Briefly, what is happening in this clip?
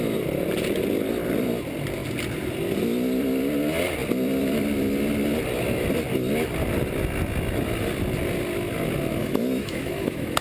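Yamaha dirt bike engine, heard close from on the bike, revving up and falling back again and again as the rider works the throttle over rough trail.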